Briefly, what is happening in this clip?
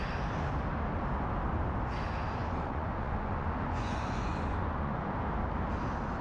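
Wind rumbling on a microphone carried along on a moving bicycle in city traffic, with scattered short clicks and rattles.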